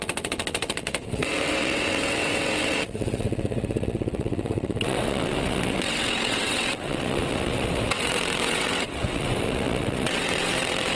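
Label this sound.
minigun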